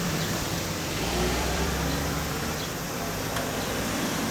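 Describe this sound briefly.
Classic motorcycle engine running at a low, steady idle.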